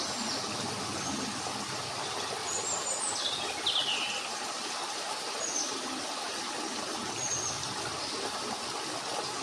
Soundscapes > Nature
Stream in Forest
Small Stream in a Forest
Liquid, Stream, Water